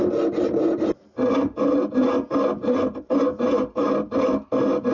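Mini hacksaw cutting through half-inch copper water pipe by hand, in a quick, even back-and-forth rhythm of rasping strokes. The strokes break off briefly about a second in, then resume.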